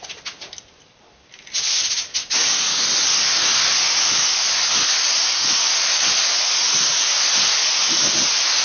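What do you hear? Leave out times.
Gravity-feed automotive paint spray gun hissing as compressed air sprays primer filler.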